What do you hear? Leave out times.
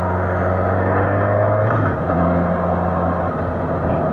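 Suzuki Katana's inline-four engine pulling under throttle.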